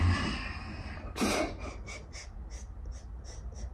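A person breathing out heavily in a sigh, then a sharp, short breath through the nose about one and a half seconds in, followed by a run of faint quick clicks.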